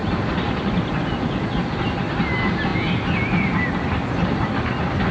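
Small farm steam train running in the distance, a steady low rumble, with a few bird chirps around the middle.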